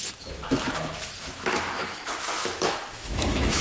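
Sheets of paper being handled and rustled at a table, with several short sharp crackles. A low rumble of handling noise comes in about three seconds in.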